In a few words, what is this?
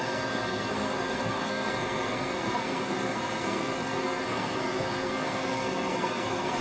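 machine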